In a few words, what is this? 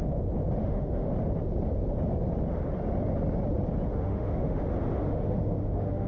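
wind noise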